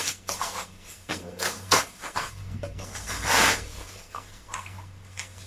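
Light handling noises from an acrylic cosmetic organizer: scattered small clicks and taps of hard plastic, with a brief rustle about three and a half seconds in.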